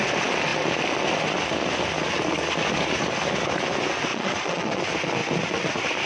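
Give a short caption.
Steady rain falling on dense jungle foliage and a waterlogged dirt path: a constant hiss made up of countless fine drop impacts.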